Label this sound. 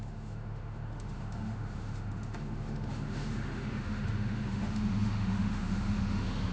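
engine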